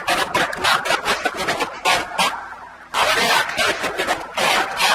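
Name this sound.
speech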